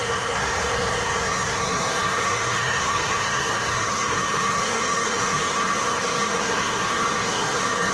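Nankai 1500-watt heat gun running steadily, blowing hot air onto styrofoam: an even hiss of air with a constant motor whine.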